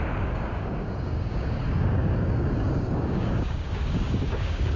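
Wind buffeting the microphone of a wakeboarder's head-mounted camera, over the rushing hiss of water spraying off the wakeboard as it is towed across the lake.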